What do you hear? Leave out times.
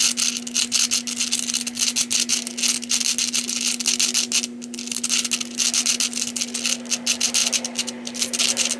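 Balls of a Hungarian Rings puzzle clicking and rattling in their tracks as the rings are turned quickly, in long runs of rapid clicks with a few brief pauses.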